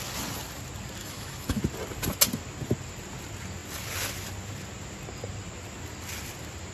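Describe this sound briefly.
Thin plastic bag crinkling in repeated bursts as fish are taken out of it by hand.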